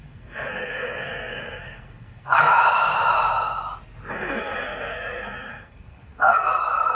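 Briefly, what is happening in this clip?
A woman breathing audibly through a held Pilates chest lift: slow, even breaths that alternate louder and softer.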